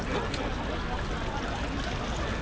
Rheinboulevard, Deutz, Köln - evening ambience at river Rhein
not yet finished Rheinboulevard, a large terrace alongside river Rhein, between Deutzer and Hohenzollern bridge. People enjoying sunset
(Sony PCM D50, Primo EM172)